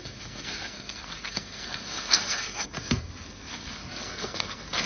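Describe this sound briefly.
Bubble wrap and foam packing sheets rustling and crinkling as they are handled and folded.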